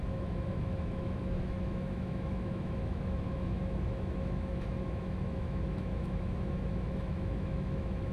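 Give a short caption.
Cabin noise inside an Embraer E190 taxiing: the steady hum and whine of its GE CF34 turbofans at taxi power.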